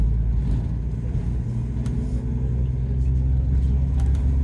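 Bus engine running and road rumble heard from inside the moving bus: a steady, loud low drone.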